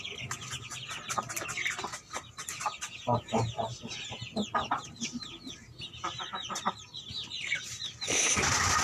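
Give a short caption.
Domestic pigeons and chickens flapping their wings.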